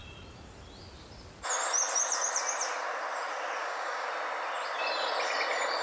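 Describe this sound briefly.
Woodland birdsong: high chirps and trills over a steady background hiss, in short segments that change abruptly from one to the next.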